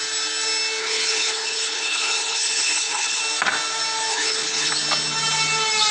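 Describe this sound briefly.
An electric power tool's motor running steadily with a high whine.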